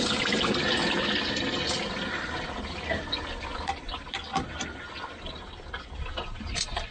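Engine coolant running out of a disconnected hose at the water outlet housing and splashing into a bucket below. The flow eases off over the seconds toward dripping, with a few small clicks of hand tools on the hose clamps in the second half.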